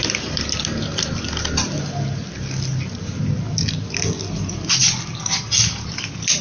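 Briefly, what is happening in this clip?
Cat crunching dry kibble close by: a run of short, crisp crunches in two bouts.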